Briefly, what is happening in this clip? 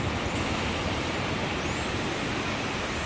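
Surf breaking on a sandy beach, a steady rushing wash of waves, with short high chirps repeating irregularly through it.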